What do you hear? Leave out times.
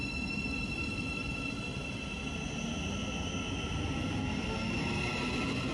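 Thameslink Class 700 electric multiple unit pulling out of the platform.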